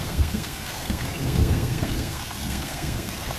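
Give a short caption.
Steady rain falling, with thunder rumbling several times.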